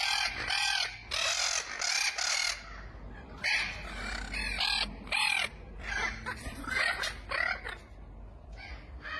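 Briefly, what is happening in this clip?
Spix's macaws calling: harsh, raspy screeches in repeated bursts.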